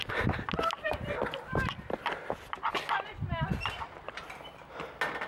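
Running footsteps with knocks and rubbing from a jostled hand-held camera, as irregular thuds throughout, and a brief vocal sound a little before three and a half seconds in.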